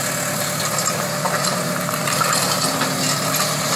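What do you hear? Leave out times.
Diesel engine of a Case 1845C skid steer loader running steadily as the machine works and drives.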